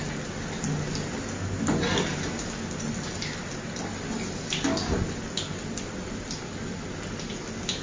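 Bread rolls deep-frying in hot oil: a steady, quiet sizzle with a few faint crackles scattered through it.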